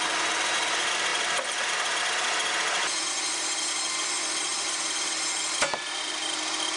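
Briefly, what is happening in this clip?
Benchtop table saw running at speed with a steady motor whine.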